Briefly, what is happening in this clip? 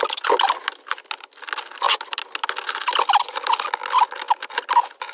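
Light, irregular clicking and scraping of a hand tool on small metal terminal hardware, as a nut is tightened onto a fuse block's stud.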